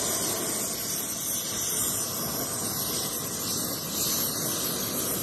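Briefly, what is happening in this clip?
Gas heating torch burning with a steady hiss, heating a new starter ring gear on a flywheel so that it expands enough to drop onto the flywheel.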